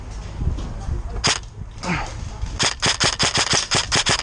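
Airsoft electric rifle fired on semi-auto: one shot, then a fast string of about eleven shots at roughly seven a second near the end. Wind buffets the microphone underneath.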